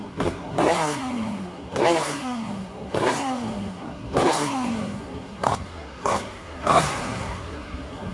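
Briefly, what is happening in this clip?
Derbi Senda's two-stroke Minarelli AM6 engine, bored to about 80 cc with a Top Performance maxi kit and running through an expansion-chamber exhaust, being blipped on the throttle while warm.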